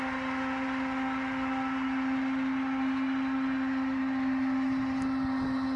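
KAMAZ 6x6 truck's V8 diesel engine running at steady revs, a constant loud drone, as the truck drives through slush and meltwater.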